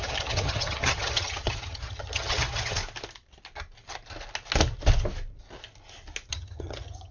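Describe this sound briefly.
Crumpled brown kraft paper packing rustling and crinkling as it is pulled out of a cardboard box and pushed back in, with several dull knocks as the box and a slipcased hardcover book are handled.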